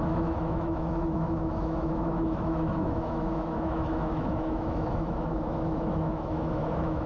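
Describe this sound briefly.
Steady wind rush and rolling tyre hum from riding a bicycle on pavement at an even pace.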